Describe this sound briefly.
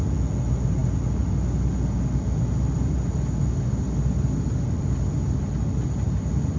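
Steady cabin drone of an ATR 72-500's Pratt & Whitney Canada PW127 turboprop engine and propeller in flight, heard from a seat beside the propeller: a loud, even low hum with a thin steady high whine over it.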